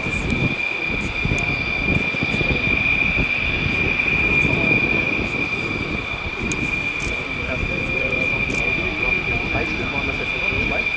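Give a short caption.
Distant USAF F-35A's Pratt & Whitney F135 jet engine running on the runway: a steady high whine over an uneven low rumble.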